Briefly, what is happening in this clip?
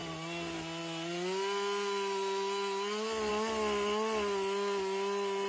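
Chainsaw carving into an upright wooden log, its engine pitch rising and falling as the throttle is worked.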